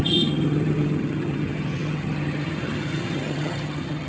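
A steady low mechanical hum, like an engine running, with a brief high chirp about a third of a second in.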